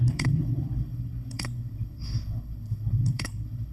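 Computer mouse button clicking three times, a second or more apart, over a low steady hum.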